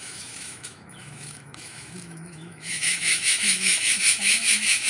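Grain rustling in a round metal sieve being worked by hand: soft rubbing and hissing at first, then about three seconds in loud rhythmic swishes, about four a second, as the sieve is shaken back and forth to sift the grain.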